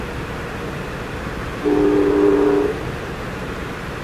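A locomotive horn sounds one short blast of about a second, a chord of several notes, over the steady rumble of a passenger coach rolling along the rails.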